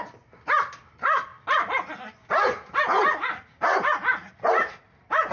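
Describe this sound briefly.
Small white fluffy dog barking at a caged Doberman.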